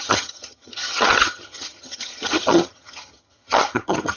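Clear plastic packaging bag crinkling in irregular bursts as it is handled.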